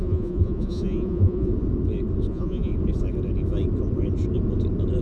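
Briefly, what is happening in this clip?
Steady road and engine rumble of a car driving at speed on an open country road, heard from inside the cabin.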